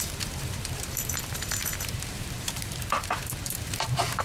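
A few light knocks and clicks of cooking things being handled while hot cider is prepared, the sharpest about three seconds in and two more around four seconds, over a low steady hum.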